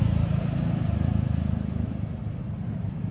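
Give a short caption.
A motor vehicle passing.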